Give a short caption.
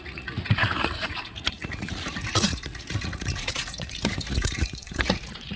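Water splashing and pouring, with many irregular clicks and knocks.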